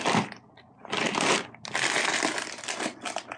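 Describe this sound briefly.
Clear plastic bag of penny candy crinkling and rustling as it is handled.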